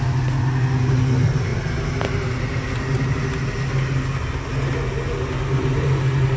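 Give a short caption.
Model trains running on a museum layout.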